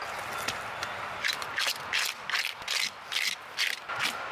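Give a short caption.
Large scales being scraped off a parrotfish on a stone.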